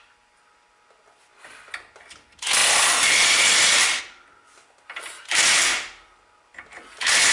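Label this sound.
power drill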